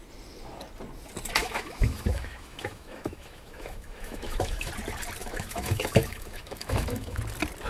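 Irregular clicks and rattles of a metal-clip fish stringer being handled and lifted, with low rumbling bumps of wind on the microphone.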